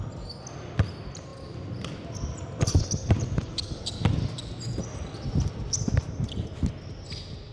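Basketballs bouncing on a hardwood gym floor during dribbling, a few bounces at first and then many in quick, irregular succession from about two and a half seconds in, with short high sneaker squeaks.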